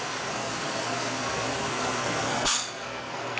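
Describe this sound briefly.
Valve-seat cutting machine running with a steady hiss. Three short, sharp bursts of higher hiss cut in.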